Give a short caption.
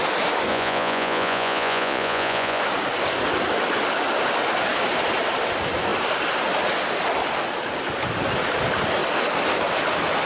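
Sea waves washing against the shore, with wind.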